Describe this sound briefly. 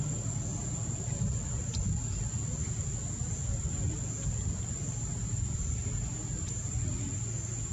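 Steady high-pitched buzz of calling insects over a low background rumble.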